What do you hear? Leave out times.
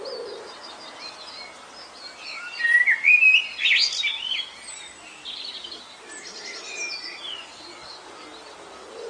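Songbird singing.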